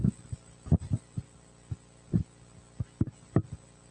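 A run of irregular dull thumps and knocks, about ten in four seconds, the loudest about a second in and near the end.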